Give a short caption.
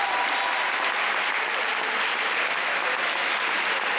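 Long, steady applause from a crowd, dense even clapping with scattered voices among it.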